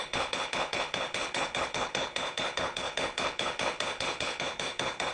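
Small ball-peen hammer tapping quickly and lightly on the pivot pin of a straight razor resting on a bench vise's anvil, about six or seven even taps a second, each with a high metallic ring. The hammer is left to bounce between strokes while it peens the pin over its washer to set it.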